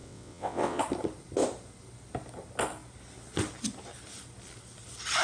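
Hard plastic toy wheels and pegboard pieces clicking and knocking as they are handled, a handful of sharp clicks with the loudest about one and three seconds in. Near the end, a short papery rustle as the picture book is picked up.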